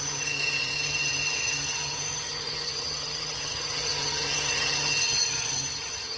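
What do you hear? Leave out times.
Angle grinder with a wire brush wheel running against a rusty steel dagger blade, scrubbing off the rust.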